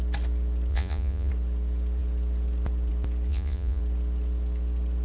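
Steady electrical mains hum, the loudest sound throughout, with a handful of scattered sharp computer keyboard and mouse clicks as a search query is edited and re-run.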